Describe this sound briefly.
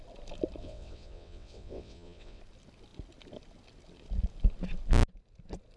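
Muffled underwater sound heard through a waterproof camera housing.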